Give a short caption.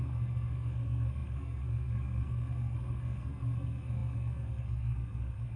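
Pickup truck engine running close to a hood-mounted camera.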